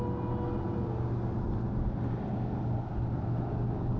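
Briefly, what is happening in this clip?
Distant road traffic.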